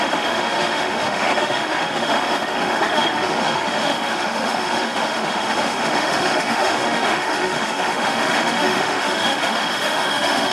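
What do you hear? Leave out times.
Steam road roller travelling along the road, its iron rolls and wheels running on the tarmac in a steady noise.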